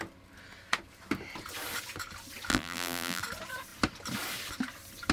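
A suction hose and wand being worked around a flooded battery compartment: a scattering of short knocks and clicks against the batteries and hull, the loudest near the end, with faint sounds of water in the bilge.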